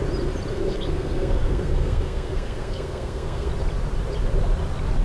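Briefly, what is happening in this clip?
Steady low outdoor rumble, with short, faint high chirps of small birds scattered throughout.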